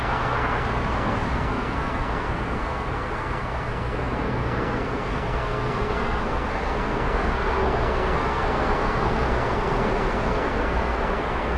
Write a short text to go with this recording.
highway traffic from above, below long concrete viaduct